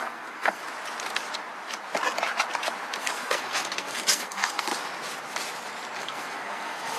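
Cardboard packaging being handled: irregular scrapes, rustles and light knocks as a cardboard insert is pressed on and lifted out of a box, over a steady background hiss.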